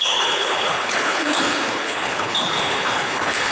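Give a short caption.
Table tennis balls clicking off bats and tables in quick, irregular rallies from several tables at once, over indistinct background chatter.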